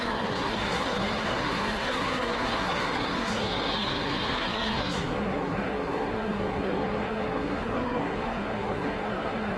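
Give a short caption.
Small DC gear motors of a hobby robot car whirring as it drives and turns on a hard floor.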